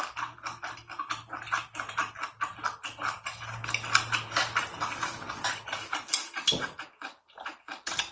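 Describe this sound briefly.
Close-miked mukbang eating sounds.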